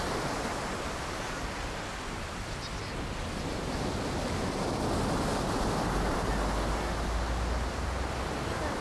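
Heavy surf of a stormy sea breaking on a sandy beach: a continuous wash of waves that swells about five seconds in as a larger wave crashes.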